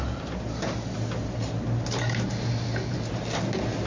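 Light, irregular clicks and ticks of a screwdriver turning the screws of the hose clamps that hold an encoder to a dome drive motor, gradually tightening the clamps.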